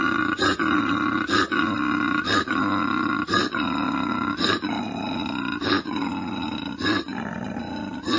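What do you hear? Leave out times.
Koala bellowing.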